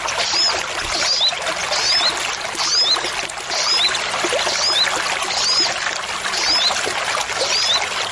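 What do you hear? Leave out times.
Steady heavy rain pouring and splashing.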